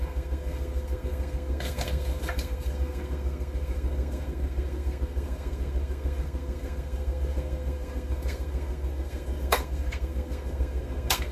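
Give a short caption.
Steady low hum with a constant faint tone running underneath, broken by a few light clicks and taps.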